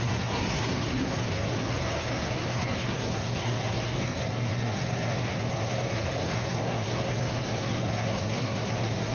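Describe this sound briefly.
1970 Chevrolet pickup's engine idling steadily.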